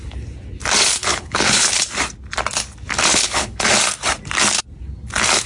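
Thick blue slime being squeezed and pressed between the hands in a metal bowl. About a second in, a rapid run of squelching, crackling bursts begins, with a brief pause near the end.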